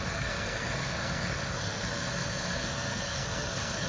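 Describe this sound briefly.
Construction heat gun running, a steady whoosh of blown air over a low motor hum.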